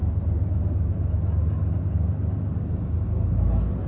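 Airbus A319 heard from inside the cabin while taxiing: a steady low rumble that swells briefly about three and a half seconds in.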